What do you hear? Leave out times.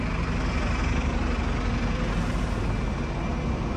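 Steady city street traffic noise, with an engine running and a low steady hum throughout.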